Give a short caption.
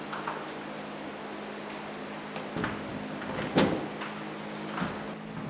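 GallowTech perforated metal wall panel knocking and clanking against its mounting rail as it is pushed and seated into place by hand: a few sharp knocks.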